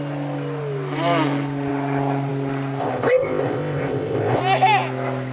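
A toddler babbling and letting out short high-pitched squeals every second or two as she swings, over a steady low hum.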